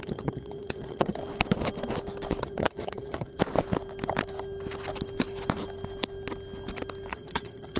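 Fingers handling a small camera right at its microphone: irregular clicks, knocks and rubbing, over a steady hum.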